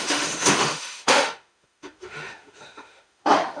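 Clattering and knocking of glassware and bar things being gathered, with a sharp knock just over a second in and fainter clinks after a brief pause.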